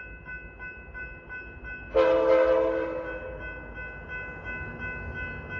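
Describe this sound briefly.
Grade-crossing bells ringing steadily.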